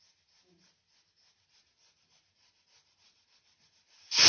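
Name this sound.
handling noise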